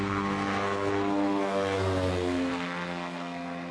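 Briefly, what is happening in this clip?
LN-3 Seagull homebuilt amphibian's pusher engine and propeller at full power on the take-off run and climb-out, growing louder as the plane comes toward and over the listener.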